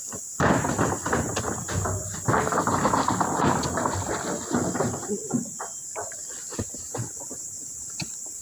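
Oil palm fruit bunches being heaved with poles and thrown onto a truck: a dense run of knocks, thuds and rustling from about half a second to four seconds in, then scattered single knocks. Steady high insect buzzing runs underneath.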